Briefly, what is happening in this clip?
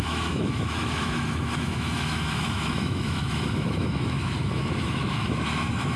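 Claas Talos farm tractor's diesel engine running steadily under load while ploughing a flooded rice paddy.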